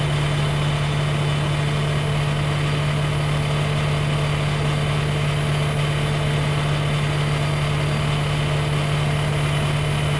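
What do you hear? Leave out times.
Light aircraft's piston engine and propeller running steadily at cruise, heard inside the cockpit: a constant low hum with airflow hiss over it and no change in pitch or level.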